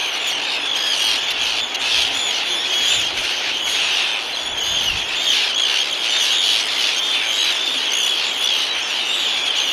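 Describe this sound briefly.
Tern colony, mainly Arctic terns, calling without pause.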